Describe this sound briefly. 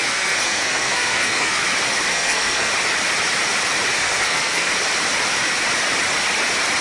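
Steady loud rush of jet engine and airflow noise, picked up by a camera mounted under a military jet carrying bombs, through the takeoff run and in flight.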